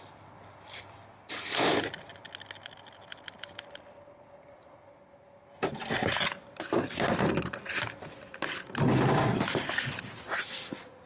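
Handling noise close to the microphone: rustling and scraping with scattered clicks, in one short burst and then a longer spell of several seconds.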